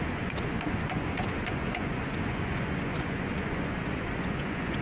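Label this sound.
screwdriver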